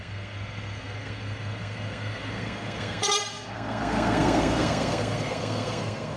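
Laden truck's diesel engine approaching and passing close, its hum growing louder, with one short horn toot as it reaches the microphone about three seconds in. The engine and tyre noise swell and fade as it drives away, and wind buffets the microphone near the end.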